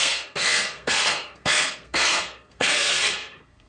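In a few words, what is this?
steam iron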